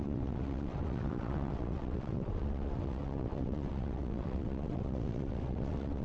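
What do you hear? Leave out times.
Steady wind rumble on the microphone and road noise from a car driving on a paved road, heavy in the low end.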